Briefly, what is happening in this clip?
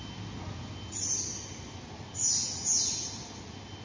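Steady background noise with a faint, steady high whine, broken by three quick falling whooshes.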